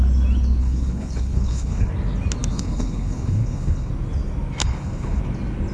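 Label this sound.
wind noise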